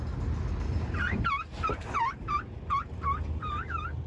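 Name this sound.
animal call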